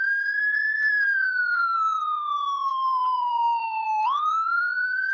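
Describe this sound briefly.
Police siren sounding a slow wail.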